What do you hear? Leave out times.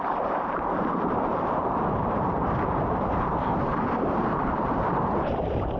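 Surf and churning seawater rushing around a mouth-held GoPro in the waves, with wind buffeting the microphone.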